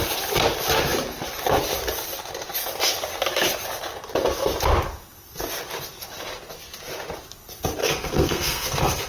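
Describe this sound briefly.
Long cardboard knife boxes slid, shuffled and set down by hand on a wooden tabletop: irregular scraping and rustling with light knocks.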